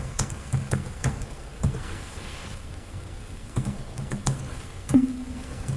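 Typing on a computer keyboard: irregular key clicks in short runs, with pauses between them.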